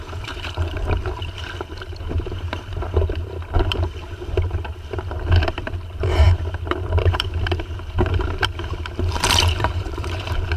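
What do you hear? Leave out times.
Water sloshing and splashing against the hull of a Tiwal 3 inflatable sailing dinghy under way, over a steady low rumble of wind on the microphone. Occasional sharper splashes or knocks stand out.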